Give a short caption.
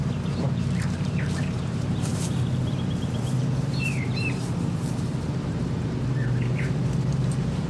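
Birds chirping in short, scattered calls over the steady low drone of a motor.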